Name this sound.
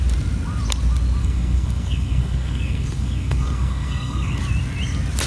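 outdoor ambience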